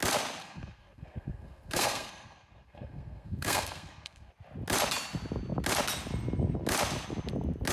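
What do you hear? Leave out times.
Springfield Armory Hellion (Croatian VHS-2) 5.56 NATO bullpup rifle fired semi-automatically.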